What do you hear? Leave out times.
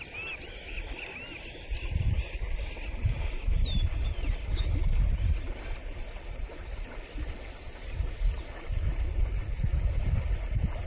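Outdoor ambience by a rain-swollen river: a steady high insect drone with a few bird chirps.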